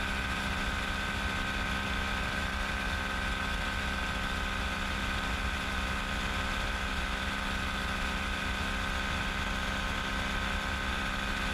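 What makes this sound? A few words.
ultralight aircraft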